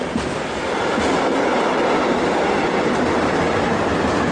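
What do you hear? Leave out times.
A train running past close by: a steady rolling rumble with wheels clicking over rail joints and points.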